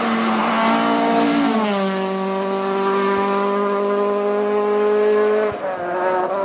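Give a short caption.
Naturally aspirated 2.5-litre Cosworth YB four-cylinder racing engine of a Ford Escort Mk2 driven hard, rising in pitch as it revs out and dropping back at gear changes and lifts for corners, again and again. Tyres squeal at times.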